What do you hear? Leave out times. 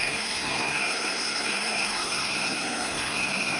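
Electric drill running at speed with a titanium-coated step drill bit grinding into a 1.0 mm stainless steel sink, a steady high-pitched whine that wavers slightly.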